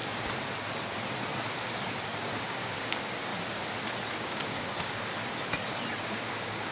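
A steady hiss of background noise, with a few faint, sharp ticks scattered through it.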